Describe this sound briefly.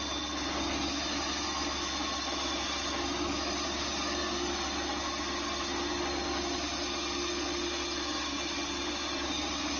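Band saw running steadily, its blade cutting through a plywood board.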